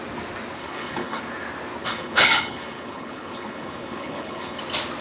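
Kitchen utensils and dishes clinking as ingredients are handled, with a few light clicks and two louder short clatters, one about two and a half seconds in and one near the end, over steady background noise.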